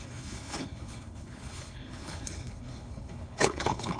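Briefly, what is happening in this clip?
A cloth rag rubbing quietly over the oil filter mounting surface under the engine.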